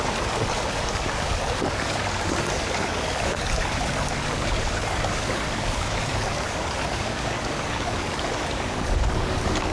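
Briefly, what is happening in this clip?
Shallow rocky creek flowing, a steady rushing babble of water over stones.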